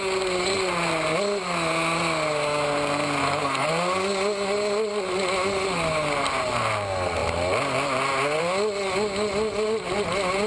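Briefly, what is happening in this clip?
Yamaha YZ125's two-stroke single-cylinder engine revving hard while the dirt bike is ridden, its pitch climbing and dropping again a dozen or so times as the rider opens and closes the throttle.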